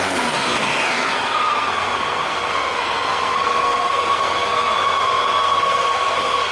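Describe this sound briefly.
Honda ST1300's V4 engine idling steadily.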